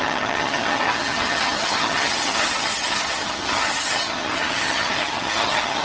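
A wooden workpiece spinning on a wood lathe being hand-sanded with abrasive cloth: a steady rubbing hiss of abrasive on wood.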